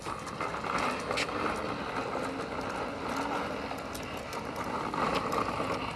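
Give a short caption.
Plastic toy bubble lawn mower pushed along concrete: its hard plastic wheels rolling and rattling steadily, with many small clicks.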